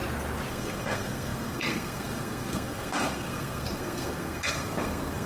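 Metal cutlery clinking against china plates during a meal: about five short, separate clinks at irregular intervals.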